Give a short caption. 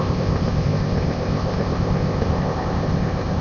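Clayton Class 17 diesel locomotive heading a heritage passenger train beneath the bridge, its engine running with a steady low rumble. The coaches follow, rolling past on the track.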